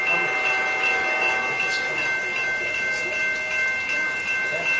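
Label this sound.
crossing bell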